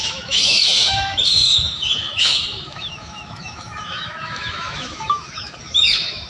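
High squeaky chirps in short bursts, some with brief falling notes, mixed with brief hissing noises.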